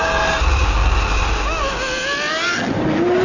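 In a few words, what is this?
sports car engine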